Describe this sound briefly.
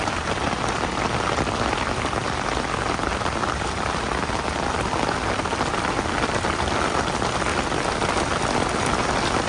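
Heavy rain falling steadily, a dense even hiss of drops pattering on an umbrella overhead.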